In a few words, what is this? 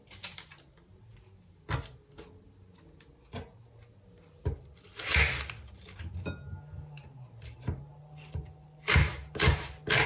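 onion peeling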